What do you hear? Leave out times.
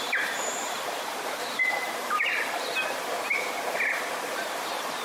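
Birdsong.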